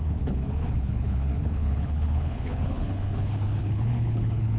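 Engine of a custom-built LuAZ off-roader running under way, with a steady low drone. Its note steps up a little about three seconds in, as it is given more throttle.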